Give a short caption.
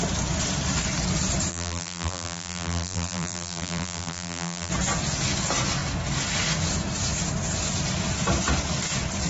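Soft, sparse taps of chiffon cake pieces being set down one by one on a metal baking sheet by plastic-gloved hands, over a low steady hum.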